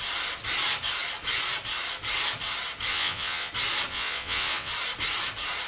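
220-grit sandpaper in a hand sanding block rubbed back and forth over a stained quilted maple guitar top, a steady rasping at about two to three strokes a second. It is sanding the dark stain back off the surface, leaving it in the end grain to bring out the figure.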